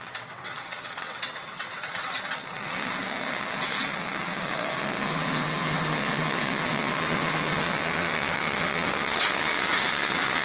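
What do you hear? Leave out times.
Tractor engine running steadily while driving a rear-mounted twin post-hole auger through its gearbox, with a mechanical rattle, as the augers bore into the soil.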